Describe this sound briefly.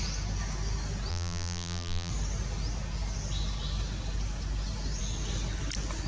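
Outdoor forest ambience: faint high chirps and short downward-sliding squeaks come and go throughout over a steady low hum.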